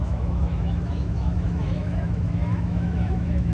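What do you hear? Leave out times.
Car engines revving hard: two rising-and-falling rev sweeps.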